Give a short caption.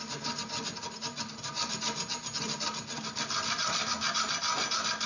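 Steel hammer face being hand-cut with crosshatch grooves.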